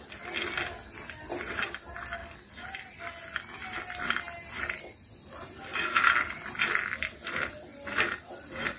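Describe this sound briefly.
Fried peanuts being stirred in a nonstick frying pan with a silicone spatula: the nuts rattle and clatter against the pan and each other in repeated, irregular sweeps.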